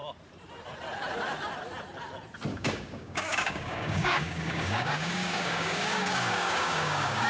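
Ford Anglia Super's four-cylinder engine running and revved, its pitch rising and falling again and again as the car pulls away, with a couple of sharp knocks about two and a half seconds in.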